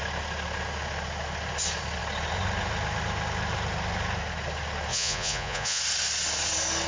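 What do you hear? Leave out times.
Freightliner hi-rail dump truck's diesel engine idling.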